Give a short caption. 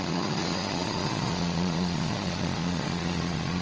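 Cessna 172's single piston engine and propeller running steadily on the ground, heard from inside the cabin as a loud, even, low drone.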